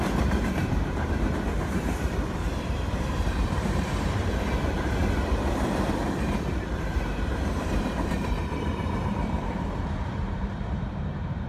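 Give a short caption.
CSX freight train of loaded open-top hopper cars rolling past at close range, steel wheels clacking and rumbling over the rail joints.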